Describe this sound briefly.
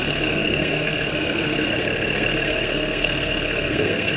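Land Rover engine running steadily at low speed as the vehicle crawls along a rough rocky track.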